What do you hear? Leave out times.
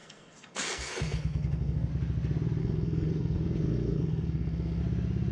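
A few clattering knocks.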